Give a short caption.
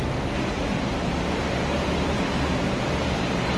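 Paint spray booth's ventilation running: a steady rush of moving air with a low hum underneath.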